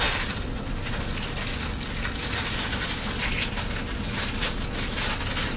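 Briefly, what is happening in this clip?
Clear plastic packaging sleeve crinkling faintly and irregularly as it is handled and opened.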